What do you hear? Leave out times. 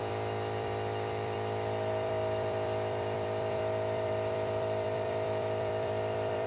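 Hissing spray with short breaks while a hydraulic floor jack is being cleaned.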